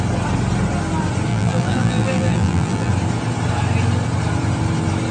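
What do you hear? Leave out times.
A steady low engine-like hum, with faint voices in the background.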